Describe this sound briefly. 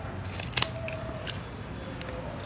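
Garlic cloves being peeled by hand: dry papery skins crackling with small, irregular sharp clicks.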